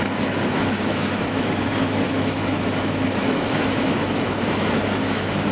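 Steady hum and rushing noise of running bakery machinery, with a constant low hum and no pauses.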